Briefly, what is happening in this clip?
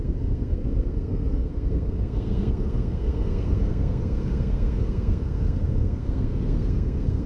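Heavy wind buffeting on the microphone of a camera mounted on a moving Suzuki DR650 dual-sport motorcycle, with the bike's single-cylinder engine running underneath. The noise is steady throughout.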